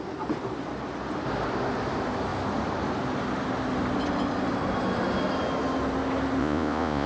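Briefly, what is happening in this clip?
Busy street traffic: vehicle engines running and passing, with double-deck electric trams on the street. Steady throughout.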